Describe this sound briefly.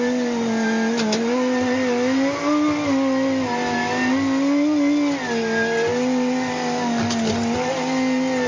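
Machine engine running under working load, a high whining tone whose pitch keeps rising and falling with the revs.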